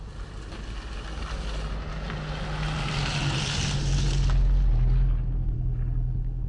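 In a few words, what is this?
vehicle engine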